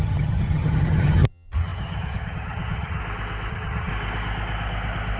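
Log truck's diesel engine idling, a loud steady low hum inside the cab; after a brief break about one and a half seconds in, a quieter steady engine rumble carries on.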